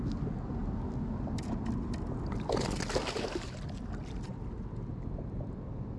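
Wind rumbling on the microphone while a hooked bass is fought, with a short burst of splashing about three seconds in as the fish thrashes at the surface, and a few faint light ticks.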